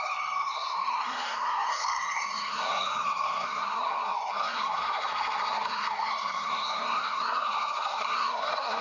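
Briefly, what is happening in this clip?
Several fire engine sirens sounding at once, their slow rising and falling wails overlapping with fast yelps, over a low steady tone that starts and stops several times.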